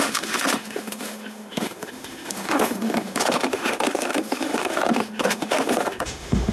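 Plastic trunk trim covers and stowed items being handled and fitted back into place: irregular clicks, knocks and rustling.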